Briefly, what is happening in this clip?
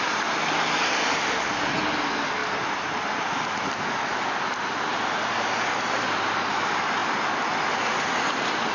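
Road traffic passing: a steady wash of car engine and tyre noise on pavement.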